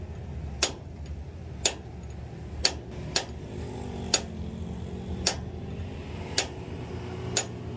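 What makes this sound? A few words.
hammer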